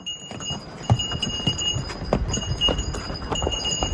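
Donkeys' hooves clip-clopping irregularly on a stone path, with the bells on their harnesses jingling on and off.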